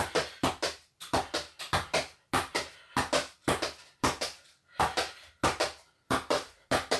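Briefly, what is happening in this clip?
A football being juggled on the feet.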